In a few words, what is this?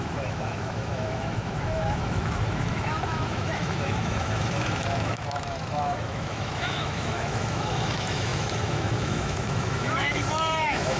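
voices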